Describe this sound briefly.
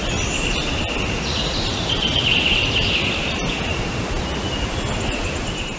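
Small forest birds singing in short, high chirping phrases over a steady hiss.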